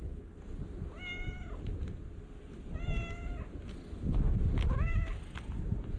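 A cat meowing three times in short calls, the third sliding upward in pitch. A low rumble runs underneath and is loudest around the third meow.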